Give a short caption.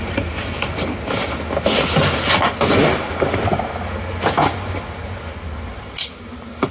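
A cardboard box being handled and opened by hand: scattered taps, scrapes and rustles of cardboard, with a knife cutting through the tape seal.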